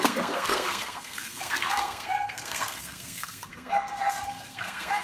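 Water splashing and sloshing on a flooded kennel floor, with a dog giving several short, high, whining cries.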